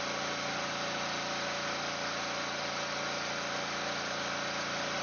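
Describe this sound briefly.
Small portable generator engine running steadily, without changing pitch, fuelled on hydrogen with part of its exhaust piped back into the intake.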